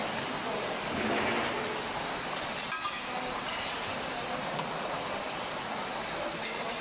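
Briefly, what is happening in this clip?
Indistinct voices of people talking over a steady din, with occasional clinks.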